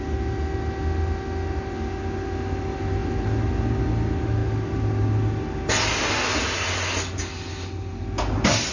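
Hardinge XR700 vertical machining center running with a steady hum during an automatic tool change. About five and a half seconds in, a hiss of air lasts about a second, and a few shorter hisses follow near the end.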